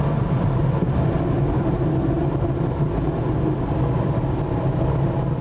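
Steady rush of airflow around the canopy of an ASK 21 glider in flight, with a constant low hum underneath.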